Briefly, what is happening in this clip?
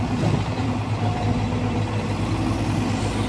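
Diesel engine of a Caterpillar 320 hydraulic excavator running steadily while it works, a constant low drone.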